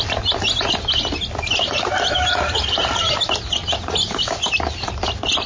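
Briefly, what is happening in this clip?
Domestic chicks cheeping while their beaks tap rapidly on a plastic basin as they peck up feed crumbs.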